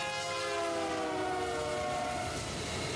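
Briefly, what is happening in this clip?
Union Pacific GE ES44AC locomotive's air horn sounding with short breaks.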